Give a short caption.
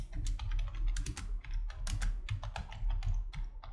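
Computer keyboard typing: a quick, irregular run of keystrokes as a terminal command is typed out and entered, over a low steady hum.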